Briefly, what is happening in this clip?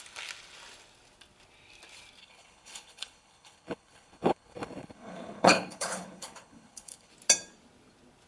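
Metal salad tongs and glass and ceramic bowls clinking and knocking as mixed salad greens are dished out, a handful of sharp knocks standing out among soft rustling of the leaves.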